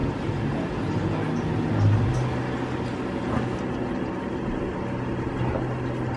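Steady low mechanical hum with a brief louder swell about one and a half seconds in.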